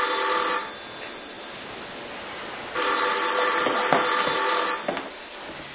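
Corded desk telephone ringing in the standard two-seconds-on, four-seconds-off cadence: a ring already sounding cuts off about a second in, and a second ring of about two seconds starts about three seconds in.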